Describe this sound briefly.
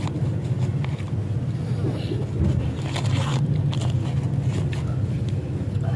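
Plastic lollipop wrapper crinkling and crackling as fingers peel it open.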